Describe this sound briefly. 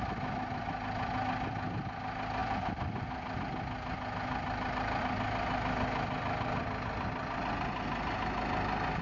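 The Case 580 Super L backhoe's Cummins 3.9-litre four-cylinder turbo diesel runs steadily while the machine drives along.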